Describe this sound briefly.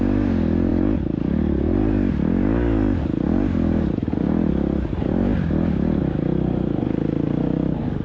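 Dirt bike engine, heard from a camera mounted on the bike, revving up and down over and over as it is ridden hard on a trail, with the chassis clattering over the ground.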